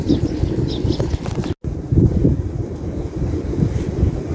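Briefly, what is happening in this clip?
Wind buffeting the microphone outdoors.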